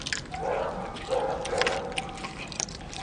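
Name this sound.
dog chewing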